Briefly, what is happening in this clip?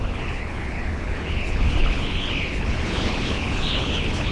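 Outdoor nature ambience: continuous high, warbling chirping of birds over a low, steady wind rumble.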